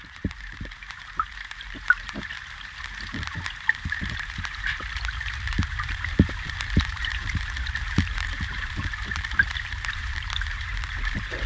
rain comes. we stand under the bridge and listen underwaters of river Neris. shits and trashs flows and hit my hydrophone...
Vilniaus miesto savivaldybė, Vilniaus apskritis, Lietuva, 28 September 2019